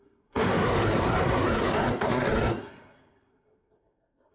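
M16 rifle firing a long fully automatic burst of 5.56 mm rounds, lasting a little over two seconds with a brief hitch near the end. The shots ring on for a moment after the burst stops.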